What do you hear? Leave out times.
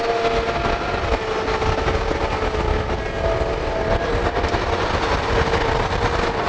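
Hitachi Zaxis hydraulic excavator's diesel engine running under load while digging.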